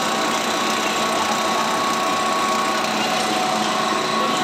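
Fish feed production line machinery running steadily: an even mechanical noise with a few steady whining tones held throughout, while freshly made pellets discharge from the outlet.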